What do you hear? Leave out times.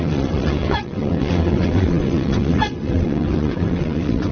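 Semi-automatic rigid box making machine running: a steady mechanical hum.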